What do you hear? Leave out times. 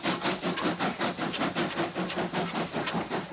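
Steam locomotive No. 5, a 1909 Stephenson-built colliery tank engine, working hard up a steep 1-in-49 gradient with a train.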